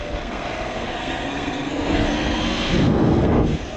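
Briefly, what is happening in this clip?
Talaria Sting R electric dirt bike on the move, its motor whine rising and falling in pitch with speed over wind noise on the camera's microphone.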